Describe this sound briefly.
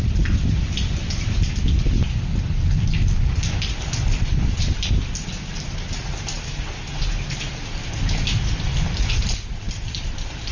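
Heavy rain falling steadily, a dense patter of drops.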